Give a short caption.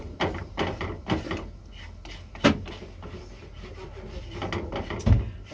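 Silicone spatula scraping and tapping in a nonstick frying pan, stirring scrambled eggs, in short irregular strokes.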